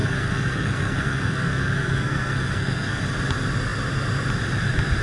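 Jump plane's engine and propeller heard inside the cabin in flight: a steady, unbroken drone.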